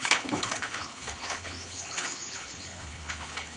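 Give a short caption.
A few sharp wooden knocks and clacks of bamboo poles being handled and fitted into a wall.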